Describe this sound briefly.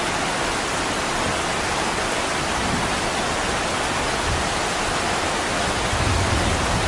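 Heavy rain with runoff water pouring off a roof: a steady, dense hiss of falling and splashing water.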